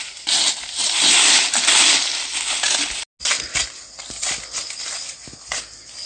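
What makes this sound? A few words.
rustling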